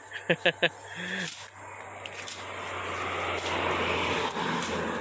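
A vehicle passing on the road, its noise swelling to a peak about three and a half seconds in and then fading, after brief laughter at the start.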